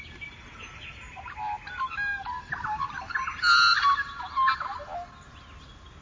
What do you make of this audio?
The sound of a magpie in Fryers Forest.
Recorded with a mid-side configuration using a Sennheiser MKH 416 paired with a MKH 30 into my Zoom F4.
bird, Atmos, australia, magpie, field-recording, nature